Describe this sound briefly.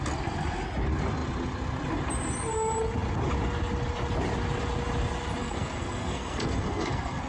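Mack LR side-loader garbage truck with a Labrie Automizer body: the engine running under a steady whine that comes and goes as the hydraulics work.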